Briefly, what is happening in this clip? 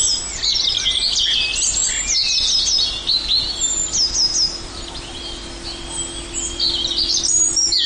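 Several songbirds singing and chirping at once, full of short chirps and fast trills of rapidly repeated notes, over a steady low hum.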